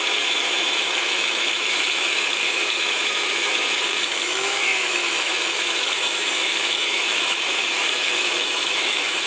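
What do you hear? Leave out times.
Angle grinder with a cut-off disc running free with a steady whine.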